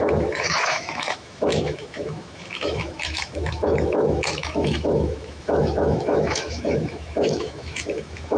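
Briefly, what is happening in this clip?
Irregular crackling and rustling of a paper greeting card being handled while decorations are pressed onto it.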